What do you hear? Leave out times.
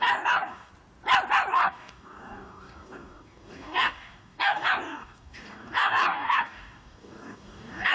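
Five-month-old Miniature Pinscher puppy barking at a cat: sharp barks in quick runs of two to four.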